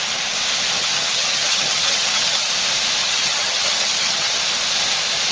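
Steady rushing of a large torrent of water plunging down an ice-covered wall into a deep sinkhole, about 120 feet deep.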